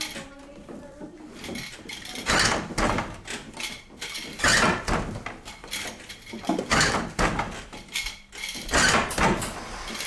Campo Bemfeito, Portugal - As Capuchinhas, tear
Tear das Capuchinas em Campo Bemfeito, Castro dAire, Portugal. Mapa Sonoro do Rio Douro. Working loom in Castro dAire, Portugal. Douro River Sound Map.
20 July 2011